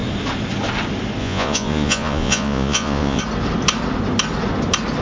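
Hammer striking a tacked steel pipe flange, about eight sharp ringing blows at roughly two a second, starting a little over one and a half seconds in. The flange is being knocked down to bring it level and square on the pipe.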